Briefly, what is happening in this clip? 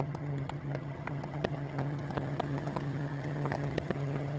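Heavy rain pouring on a flooded street with cars driving through the water, tyres hissing and splashing.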